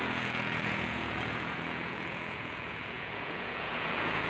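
Road traffic: a small truck's engine hums as it passes, loudest about half a second in, then a second vehicle swells past near the end, over steady tyre and road noise.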